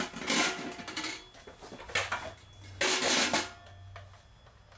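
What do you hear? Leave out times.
Portable propane grill parts being taken out of a carry bag.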